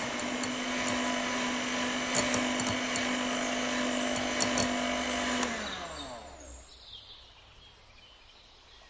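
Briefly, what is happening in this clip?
Electric hand mixer whipping cream in a glass bowl.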